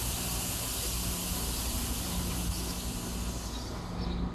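Passenger train's air brakes releasing: a long hiss of compressed air that fades out near the end, over a steady low hum from the standing train.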